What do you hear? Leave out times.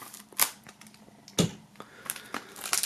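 Plastic shrink-wrap film being slit and peeled off a CD jewel case.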